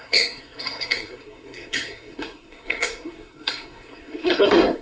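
Sharp metallic clicks and clinks, about one a second, as a gear puller's forcing screw is turned with a wrench on a tractor's front differential carrier. A longer, louder metal clatter comes near the end.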